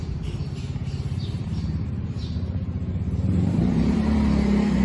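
A motor vehicle engine over a steady low rumble, swelling louder about three and a half seconds in and easing off just before the end.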